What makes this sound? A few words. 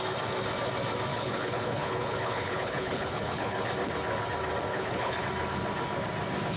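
engine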